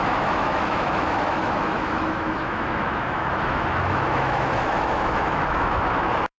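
Boeing 737-800 freighter's CFM56-7B turbofan engines at takeoff power: a steady jet engine noise as the aircraft lifts off and climbs away. The sound cuts off suddenly near the end.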